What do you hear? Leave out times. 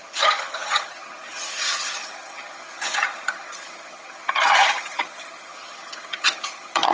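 Kitchen prep sounds: a string of separate knocks, scrapes and clinks as chopped vegetables are moved into a glass container and garlic is crushed in a stainless-steel garlic press.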